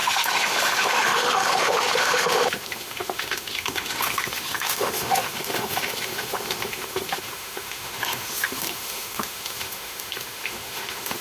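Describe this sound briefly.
Whole boiled eggs going into hot oil in a kadai.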